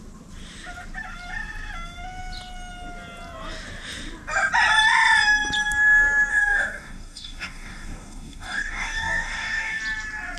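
Roosters crowing three times in long drawn-out calls, the middle crow the loudest.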